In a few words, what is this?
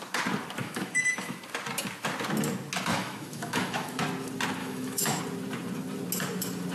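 treadmill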